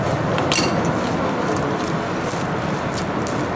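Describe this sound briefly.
Soft, sticky bread dough being kneaded by hand in a plastic bowl: squishing and pressing, with a few light clicks and knocks against the bowl.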